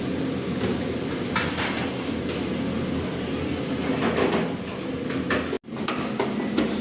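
Steady hum and hiss of commercial kitchen equipment running, with a few knocks and clinks of utensils. The sound breaks off for an instant about five and a half seconds in.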